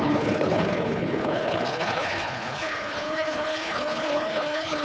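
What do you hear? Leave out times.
Racing motorcycle engines revving hard, their pitch dipping and climbing again several times.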